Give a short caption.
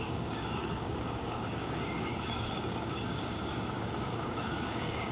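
Paddy combine harvester running steadily at working speed while its unloading auger pours threshed rice grain out of the spout, a constant machine drone.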